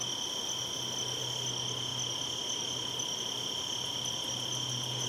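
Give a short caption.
Crickets singing at night, several steady high trills at different pitches at once.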